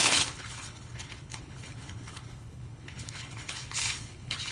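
Sanitary pad and its paper wrapper rustling and crinkling as they are handled and peeled apart. There is a sharp crackle at the start, soft rustles after, and another short stretch of crinkling near the end.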